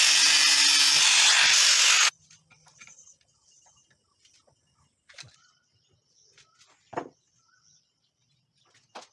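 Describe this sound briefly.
A hammer strikes the steel spindle assembly in a quick run of about fifteen ringing blows.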